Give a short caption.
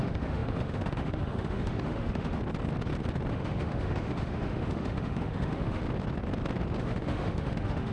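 Loud, even rush of wind and water noise on the microphone as a bass boat runs across the lake under its outboard.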